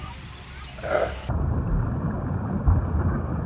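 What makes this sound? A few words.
chipmunk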